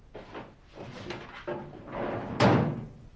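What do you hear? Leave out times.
A bedside cabinet being opened and shut.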